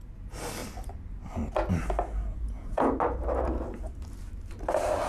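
Handling sounds as a dash display unit is turned over and set down on a table: a few sharp knocks, with bursts of rustling, the longest near the end.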